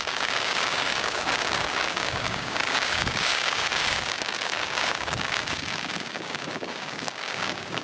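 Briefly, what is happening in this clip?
Heavy typhoon rain and storm wind, a dense steady rushing hiss that swells and eases now and then.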